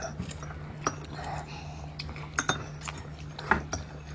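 Metal fork clinking and scraping against a bowl as instant noodles are twirled and lifted, a few scattered light clicks.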